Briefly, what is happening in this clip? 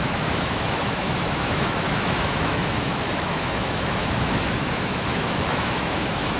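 Floodwater pouring over a concrete dam spillway and churning out of the dam's outlet gates: a steady, heavy rush of water.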